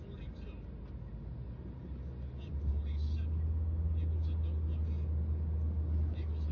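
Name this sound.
car interior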